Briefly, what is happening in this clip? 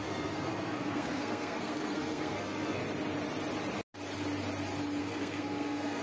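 Heavy shotcrete machinery running steadily, a constant engine drone with a low hum.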